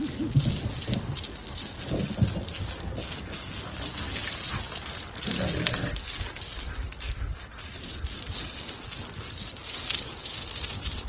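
Garden hose spraying water onto a horse's wet coat and the dirt ground: a steady hiss and patter of water.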